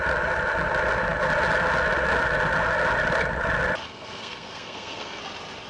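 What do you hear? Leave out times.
SnowDog tracked snow machine's small engine running as it travels over snow towing a sled.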